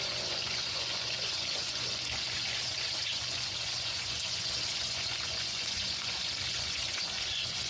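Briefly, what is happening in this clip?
Whole fish deep-frying in hot oil in a wok: steady sizzling with fine crackling.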